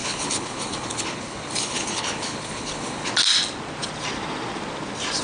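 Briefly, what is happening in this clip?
A folding knife turned over in the hands, with scratchy rubbing of the handle.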